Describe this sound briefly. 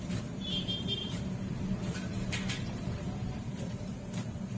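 A steady low hum runs under scattered knocks and splashes as raw chicken pieces are washed by hand in a big metal pot of water.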